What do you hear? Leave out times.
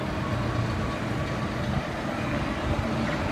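Steady low rumble of outdoor background noise, with no single distinct event standing out.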